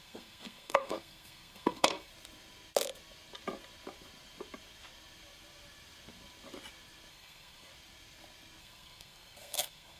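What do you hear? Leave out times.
A large kitchen knife cracking through the hard rind of a whole pumpkin and knocking on a wooden cutting board, in scattered sharp cracks with pauses between.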